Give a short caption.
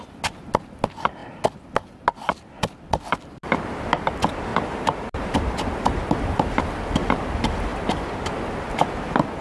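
Wooden pestle pounding chillies and salt in a mortar.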